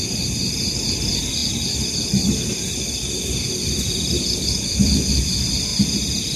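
Steady chorus of night insects such as crickets, held in several high bands, with a low rumble and a few soft low bumps on the microphone.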